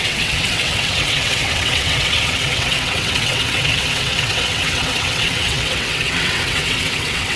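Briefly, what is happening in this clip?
Bath water running steadily from the tub spout into a partly filled bathtub.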